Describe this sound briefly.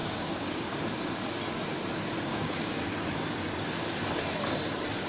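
Caledonian Railway 0-4-4 tank engine No. 419 (55189) standing in steam, with a steady hiss of escaping steam that swells and fades over a low rumble.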